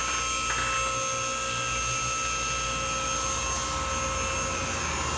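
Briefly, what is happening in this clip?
Two-post car lift's electric hydraulic pump motor running with a steady hum as it raises the car.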